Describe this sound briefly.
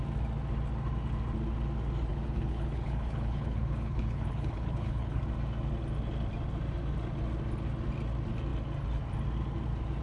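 Belarus MTZ-82 tractor's four-cylinder diesel engine running steadily as the tractor drives through snow, with an even pitch throughout.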